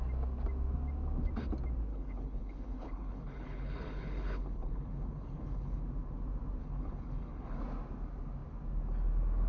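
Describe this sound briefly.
Car interior recorded by a dashcam while driving.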